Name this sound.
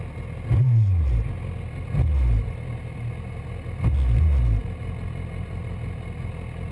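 motorcycle engine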